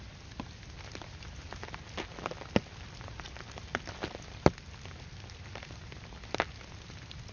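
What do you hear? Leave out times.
Steady rain falling, with scattered sharp taps and ticks of single drops throughout.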